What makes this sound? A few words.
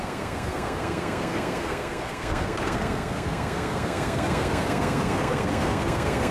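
ocean surf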